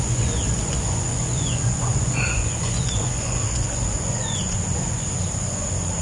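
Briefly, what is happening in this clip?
Insects droning steadily at a high pitch, with a few faint short bird chirps over a low background rumble.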